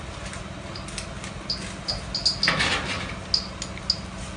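Short high-pitched chirps repeating irregularly, at times several a second, over a low steady hum. A brief rushing noise comes about two and a half seconds in.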